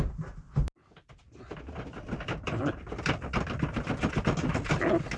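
Hands working inside a sink cabinet: a brief silence about half a second in, then a dense run of small clicks and rattles that grows louder.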